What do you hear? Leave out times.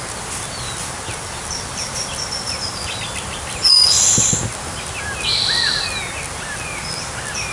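Dawn chorus of mixed birdsong, with calls of a red-shouldered hawk, a Pacific-slope flycatcher and California quail among the chirps and songs.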